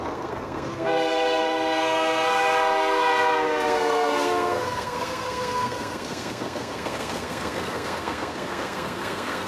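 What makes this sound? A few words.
freight train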